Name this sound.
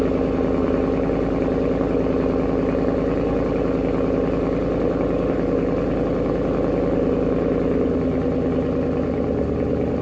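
car exhaust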